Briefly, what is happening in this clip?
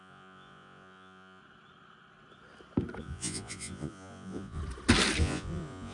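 Handling noise in a small fishing boat as a caught walleye is put away.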